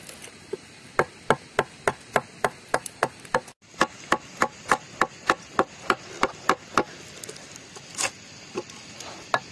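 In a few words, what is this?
carving gouge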